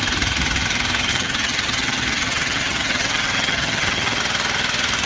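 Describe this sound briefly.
Jackhammer breaking rock, hammering steadily without a pause, with a motor running under it.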